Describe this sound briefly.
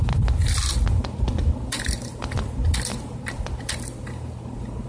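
Toy front-loader garbage truck being worked by hand: irregular plastic clicks and rattles as the arms and bin are raised over the cab and lowered, over low handling rumble.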